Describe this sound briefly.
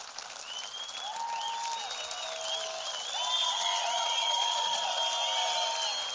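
Studio concert audience applauding.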